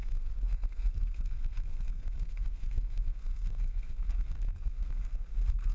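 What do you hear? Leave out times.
Mountain bike rattling and clattering over a rough, stony track, with wind rumbling on the camera microphone.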